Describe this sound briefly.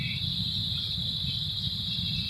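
Insects buzzing in a continuous high-pitched drone.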